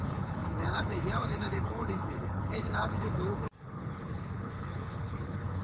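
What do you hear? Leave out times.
Car cabin noise while driving: a steady low rumble of road and engine, with faint voices at moments.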